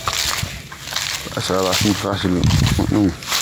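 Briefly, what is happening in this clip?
Footsteps crunching and crackling through dry leaf litter.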